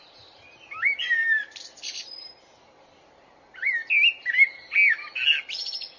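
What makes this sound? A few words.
bird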